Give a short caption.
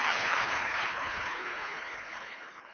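The piano's final chord rings out and dies away.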